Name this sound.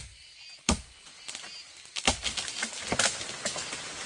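chopping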